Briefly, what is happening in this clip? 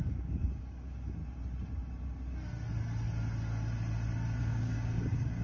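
Kubota DC-70 Plus combine harvester's diesel engine running steadily as the tracked machine drives across the rice field, with irregular knocks and clatter over the first two-thirds.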